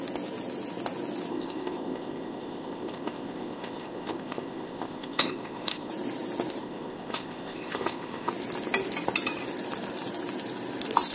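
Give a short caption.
Raw chicken fillet pieces being laid into hot oil in a frying pan with a metal spoon: a light crackle of oil with scattered clicks of the spoon against the pan.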